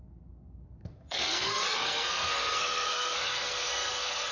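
Electric angle grinder switched on about a second in, spinning up with a rising whine, then grinding steadily into the head of a steel rivet that holds the rear leaf-spring front hanger to the truck frame.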